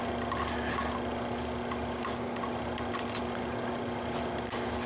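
A small ratchet wrench making a few scattered, faint metal clicks while it breaks loose the rust-stuck 10 mm bolts on the water pump pulley, over a steady low hum.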